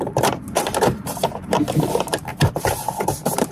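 Hand pressing and patting a plastic dashboard cap down onto a Chevy Impala's dash: a run of irregular plastic taps, clicks and knocks as it is pushed into its clips.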